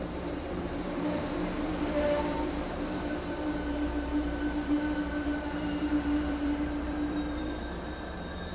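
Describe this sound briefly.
A passenger train running on rails with its wheels squealing, getting louder as it comes closer.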